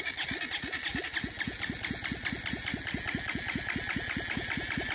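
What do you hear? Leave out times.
The electric starter motor of a Honda CBF125's single-cylinder four-stroke engine cranking it over, out of the frame on a direct battery hookup, in a rapid, even rhythm that does not catch and fire. It is being spun to pump oil up into the top end, which is dry after the oil was drained and the engine sat.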